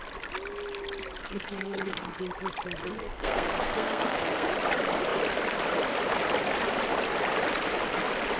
lousã, Portugal, Burgo small river
small stream, water, birds, water rumble
21 June 2011, 13:18